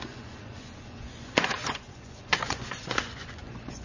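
Plastic snack pouch being handled and opened, with a few sharp crinkles of the packaging around the middle, over a faint low steady hum.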